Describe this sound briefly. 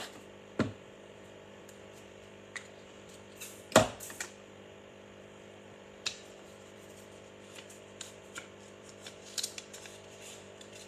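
Small objects handled by hand, giving scattered light clicks and taps.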